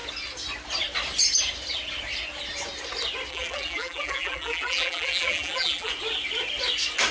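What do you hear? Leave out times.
Mixed aviary birds calling.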